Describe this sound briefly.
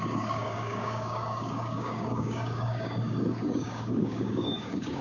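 JCB 3DX backhoe loader's diesel engine running as the machine drives along a road.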